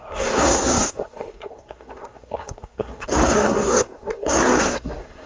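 A person slurping ramen noodles from a spicy chicken stew broth: three slurps, each about half a second to a second long, the first near the start and two close together a little after the middle, with faint chewing sounds between.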